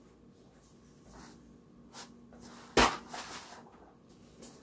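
A sharp knock about three seconds in, with a few softer clicks and knocks around it, over a faint steady hum in a small room.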